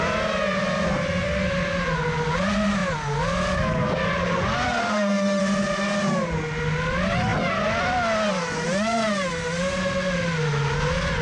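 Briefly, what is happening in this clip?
Electric motors and propellers of a 5-inch FPV freestyle quadcopter (T-Motor LF40 2450Kv motors, 5-inch props) whining in flight, the pitch swooping up and down again and again as the throttle is worked.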